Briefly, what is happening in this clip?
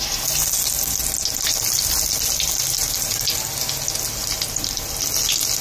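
Battered capsicum pakoras deep-frying in hot oil in an iron karahi.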